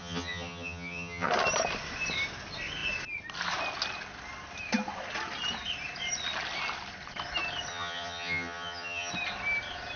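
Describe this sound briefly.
Birds chirping and calling throughout.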